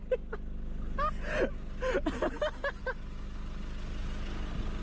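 Laughter in short bursts over the first three seconds or so, over the steady low hum of a four-wheel drive's idling engine.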